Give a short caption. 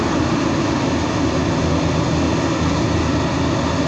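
CLAAS self-propelled forage harvester at work chopping standing maize, its engine and cutter running in a steady drone, with a tractor pulling a forage trailer alongside.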